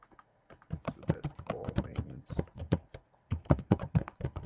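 Typing on a computer keyboard: quick runs of key clicks, with a short pause about half a second in.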